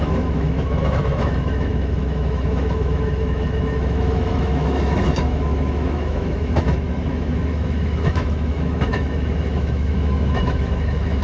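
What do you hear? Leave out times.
Railroad speeder running along the track: a steady low engine drone with wheels clicking and clattering over the rail joints.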